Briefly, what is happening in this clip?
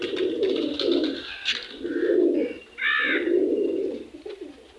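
A flock of domestic pigeons cooing, many low warbling coos overlapping almost without a break.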